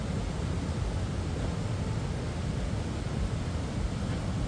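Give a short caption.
Rushing white water of a rocky mountain river pouring through rapids and over a bamboo weir fish trap: a steady, loud rush.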